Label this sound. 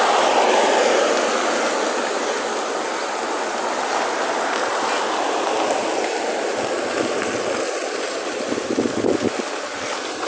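road traffic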